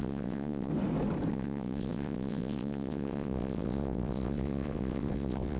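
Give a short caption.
Steady rumble of a luge cart's wheels rolling fast on a wet asphalt track, with wind buffeting the helmet-mounted microphone.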